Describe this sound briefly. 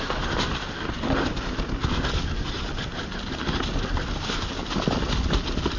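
Mountain bike ridden fast over a rough trail: continuous rumble of the tyres on dirt and rock, with the bike's chain and parts rattling and wind on the camera.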